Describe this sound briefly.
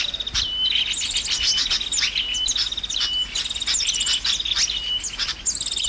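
A dense, noisy chorus of many small songbirds chirping and twittering at once, with sooty-headed bulbul calls in the mix: a lure recording for trapping small birds.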